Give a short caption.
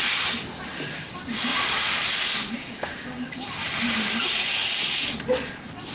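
Air forced through the nose into a green latex balloon, which is being inflated.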